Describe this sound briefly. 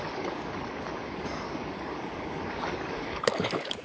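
River water splashing and sloshing as a person swims, over the steady rush of the stream.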